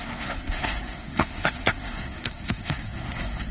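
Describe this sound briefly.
Crusty home-baked bread crackling as it is pulled apart and squeezed by hand.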